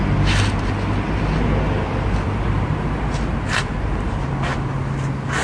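Soft scuffs and taps of plush slippers and feet on a concrete patio, a handful of brief scrapes spread over several seconds, over a low steady hum.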